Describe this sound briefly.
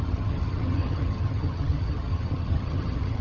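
A BART train in motion, heard from inside the passenger car: a loud, steady rumble from the running gear.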